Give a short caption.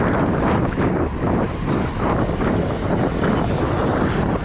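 Wind rushing over the camera microphone of a moving bicycle: a steady low rumble with a few swells that come and go.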